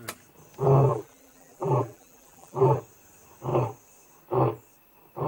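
A recorded male lion's territorial roar played through horn loudspeakers: the closing series of short, deep grunts, six in a row about a second apart.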